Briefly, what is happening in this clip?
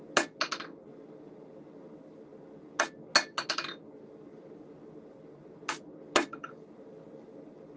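Rounding hammer striking a red-hot steel hot cut chisel on an anvil, each blow a sharp ringing metallic clink. A quick run of about half a dozen blows comes first.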